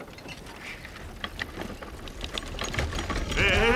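Wooden cart with wooden-spoked wheels rattling and clattering as it is pushed over rough grass, growing louder with a rising rumble. Near the end a person's whooping, laughing shout rises over it.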